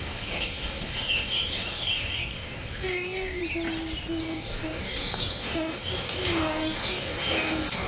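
Woodland birds chirping, joined from about a third of the way in by a run of short low calls repeated about twice a second. A few light clicks and one sharp knock near the end come from mountain bikes passing on the dirt trail.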